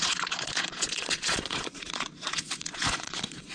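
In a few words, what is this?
card pack wrapper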